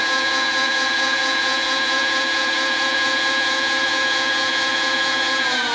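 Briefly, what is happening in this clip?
Grizzly G1007 mill-drill's motor and spindle drive running with a steady whine.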